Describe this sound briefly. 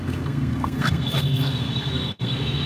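Road traffic running at an intersection: a steady low rumble of engines.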